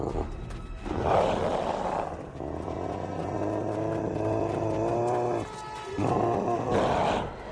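Film soundtrack of werewolf snarls and roars: a harsh roar, then a longer pitched growl that cuts off suddenly, then a second harsh roar near the end.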